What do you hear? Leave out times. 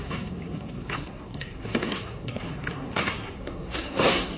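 Close-miked chewing and mouth sounds of a person eating rice with her fingers, with scattered small smacks and clicks.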